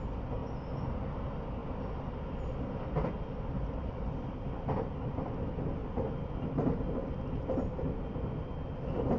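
Running noise inside a JR West 681 series electric limited express car at speed: a steady low rumble of wheels on rail, with a few irregular sharp clacks from the track.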